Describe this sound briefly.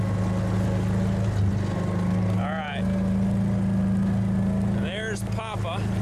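Kubota utility vehicle's engine running at a steady pace while driving, a constant low hum.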